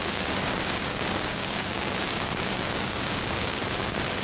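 Steady hiss of an old film soundtrack, with a few faint clicks.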